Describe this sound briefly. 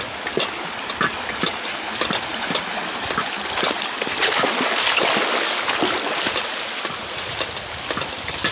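Footsteps splashing through shallow water running over a rocky riverbed.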